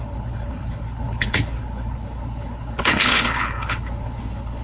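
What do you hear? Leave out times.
Handling noise from a smartphone's frame and parts being worked by hand on a silicone repair mat: scattered small clicks and taps.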